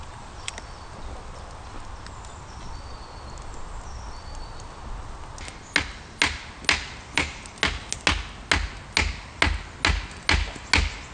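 A wooden stake is hammered into the ground with a run of about sixteen sharp, evenly spaced wooden knocks, about two a second. The knocks start about five and a half seconds in and stop just before the end. The stake is the split stick holding a salmon for ponassing over the campfire.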